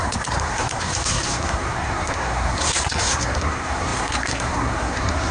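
Log campfire crackling, with scattered sharp pops over a low steady rumble; the loudest pop comes about two and a half seconds in.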